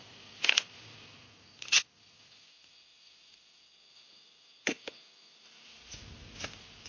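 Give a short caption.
Sharp metal clicks and clacks from the action of a 1930 Western Field takedown 20-gauge pump shotgun as it is handled and put back together. The clicks come a few at a time.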